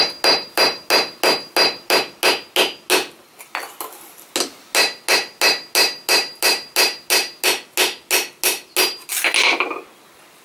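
Small hammer tapping a worn chainsaw bar's rails on an anvil in quick, light, even blows, about four a second, with a high ringing note from the steel. The peening closes up the worn groove where the chain has play. The tapping breaks off briefly about three seconds in, then resumes, and a short louder noise comes near the end.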